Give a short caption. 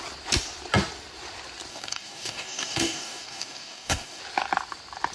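A long-handled digging tool chopping into forest soil to dig out a bamboo shoot.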